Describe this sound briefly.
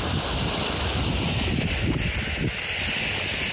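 Ground fountain firework (a 113 g 'Re della foresta' fountain) burning with a steady hiss.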